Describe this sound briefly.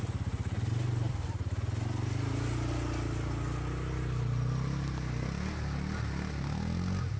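CFMoto ZForce 950 side-by-side's V-twin engine running steadily under load as it crawls over a rough, wet trail, the pitch wavering with the throttle.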